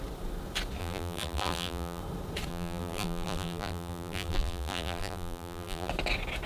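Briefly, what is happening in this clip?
Pages of a paper photobook being turned by hand.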